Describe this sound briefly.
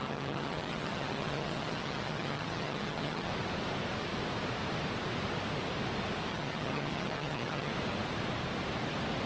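Mountain stream rushing and splashing over boulders and small cascades in a steady roar of water, swollen with rainwater after a long rainy spell.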